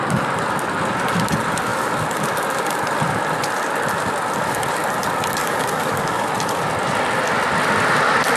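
Steady rushing wind and road noise from riding a road bicycle, with scattered faint clicks and rattles. The rush swells louder near the end.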